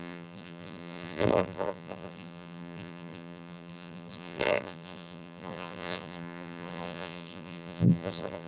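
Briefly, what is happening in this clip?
Small metal clicks from a lock cylinder and its inserted key being worked in the hand.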